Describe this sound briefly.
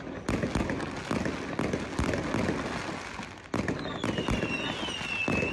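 Fireworks display.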